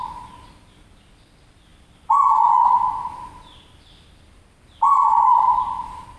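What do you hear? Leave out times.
Local-bred zebra dove (perkutut) singing in its cage.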